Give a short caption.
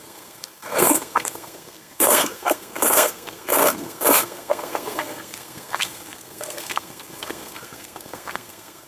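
Thick jajangmyeon noodles in black bean sauce being slurped up from chopsticks in short runs of quick slurps, with quieter chewing between the runs.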